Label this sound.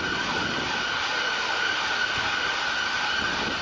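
siren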